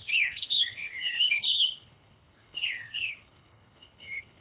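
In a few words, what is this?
bird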